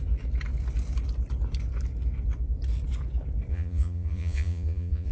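A person chewing and biting food close to the microphone, with scattered small crinkles and clicks of a paper sandwich wrapper being handled, over a steady low hum.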